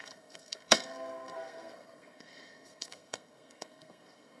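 A partly filled plastic water bottle thuds down onto concrete about a second in, and a short steady pitched sound follows and fades. A few faint taps come near the end.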